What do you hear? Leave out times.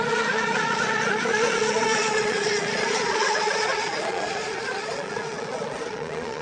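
Radio-controlled racing power boats running flat out, their small engines holding a steady high-pitched whine, several pitches overlapping, over a hiss of spray.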